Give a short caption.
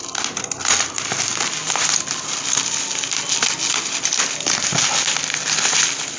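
Plastic bubble-wrap packaging crinkling and crackling as it is slit open with a utility knife and pulled apart by hand, with many irregular sharp crackles.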